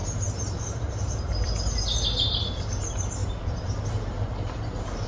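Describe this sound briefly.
Birds chirping and calling in short, repeated high phrases, over a steady low hum.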